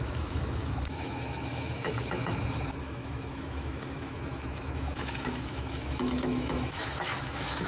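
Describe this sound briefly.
Sliced onions, peanuts and green chillies frying in oil in a nonstick kadai, sizzling steadily while a perforated metal spatula stirs them, with frequent clicks and scrapes of the spatula against the pan.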